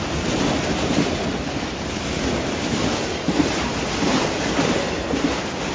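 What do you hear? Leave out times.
Freight train of autorack cars rolling past close by.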